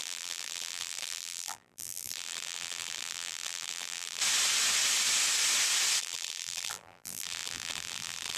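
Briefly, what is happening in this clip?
Prestige Popular pressure cooker whistling: steam blasting out past the weight valve in a loud, steady hiss.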